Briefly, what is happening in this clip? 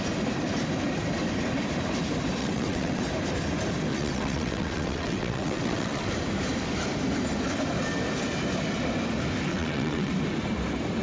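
Freight train rolling steadily past close by: a continuous rumble of wheels with a clickety-clack over the rail joints as tank cars and other freight cars go by.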